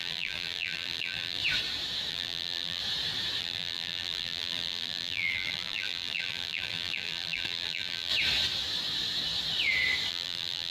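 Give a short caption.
A bird calling in three bouts of about six quick, short, downward-sliding notes each.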